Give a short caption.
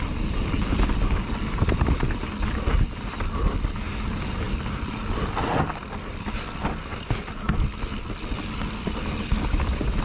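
Steady rushing noise of a mountain bike ride: wind over the microphone and tyres rolling on the trail, with a few knocks from bumps.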